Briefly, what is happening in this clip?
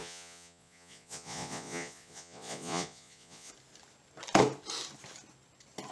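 Cardboard shipping box being opened by hand: tape tearing and packing material rustling and crinkling in irregular bursts.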